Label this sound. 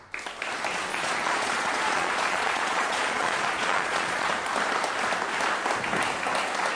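applause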